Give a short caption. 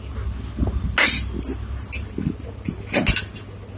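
A few scattered light clinks and knocks of stainless steel kitchenware being handled: vessels, a lid and a spoon around a mixer-grinder jar.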